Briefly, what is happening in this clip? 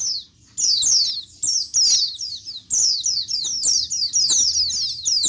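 A crowded cage of white-eyes (pleci) calling together: a dense, continuous chatter of short, high twittering chirps.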